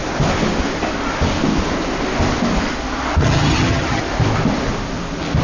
de Septiembre, Centro, León, Gto., Mexico - Caminando por las criptas del templo expiatorio.
Walking through the crypts of the expiatorio temple.
Going down from the stairs at the entrance of the crypts and walking through its corridors trying to avoid the few people that were there that day.
*I think some electrical installations caused some interference.
I made this recording on March 29th, 2022, at 5:46 p.m.
I used a Tascam DR-05X with its built-in microphones.
Original Recording:
Type: Stereo
Bajando desde las escaleras de la entrada de las criptas y caminando por sus pasillos tratando de evitar la poca gente que había ese día.
*Creo que algunas instalaciones eléctricas causaron algunas interferencias.
Esta grabación la hice el 29 de marzo de 2022 a las 17:46 horas.
Usé un Tascam DR-05X con sus micrófonos incorporados.
Guanajuato, México, 29 March